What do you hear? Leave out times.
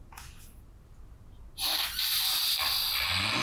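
A few faint sharp clicks.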